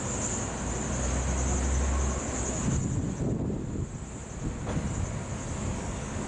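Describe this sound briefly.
Wind buffeting the microphone over a loud, steady rumble of city traffic.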